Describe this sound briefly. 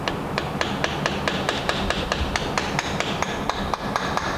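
Light, rapid hammer taps on a socket extension used as a punch against a corroded, stuck alignment dowel pin in the AC line fitting of a cast-aluminum compressor.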